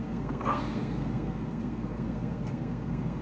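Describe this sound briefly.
Pencil drawing on paper: light, scattered sketching strokes scratching across the page over a steady low room hum.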